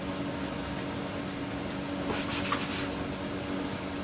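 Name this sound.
rag wiping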